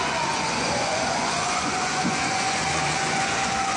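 Fire truck sirens wailing, at least two at once, their pitches gliding down and up, with one holding a steady tone for a couple of seconds. They sound over a steady rush of background noise.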